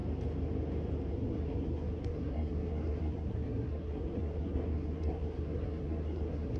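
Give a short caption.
Ship engines running during unberthing.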